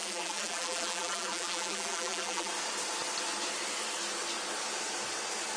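Water running steadily from a tap, the sound a toilet-trained iguana has learned as his cue to relieve himself. A single light click about three seconds in.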